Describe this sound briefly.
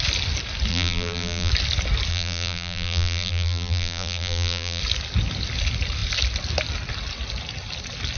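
Bacon sizzling in a skillet over a campfire: a steady frying hiss dotted with small pops, swelling a little as the strips are turned, over a low rumble.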